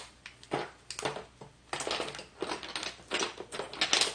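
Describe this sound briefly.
Rummaging through a box of nail polish supplies: small bottles and containers clatter and rustle in irregular bursts as they are shifted around.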